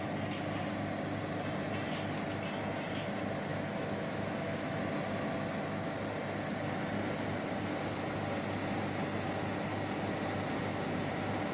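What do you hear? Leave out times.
Tractor engine running steadily at a constant speed, a continuous hum made of several even tones.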